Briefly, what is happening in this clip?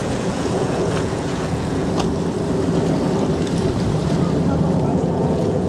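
Distant jet roar from the Blue Angels' F/A-18 Hornets flying in formation.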